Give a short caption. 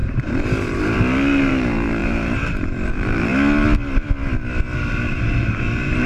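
Dirt bike engine revving up and down as it is ridden hard over rough off-road ground, with occasional sharp knocks.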